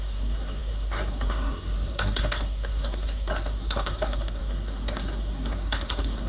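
Typing on a computer keyboard: irregular key clicks in short runs, starting about a second in, over a steady low hum.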